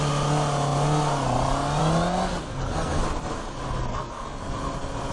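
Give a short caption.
Honda CBR650R's inline-four engine pulling the bike along a road.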